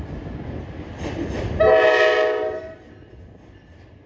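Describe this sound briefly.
NJ Transit passenger train crossing a steel railroad drawbridge.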